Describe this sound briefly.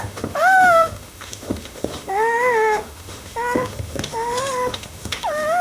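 Newborn puppies crying.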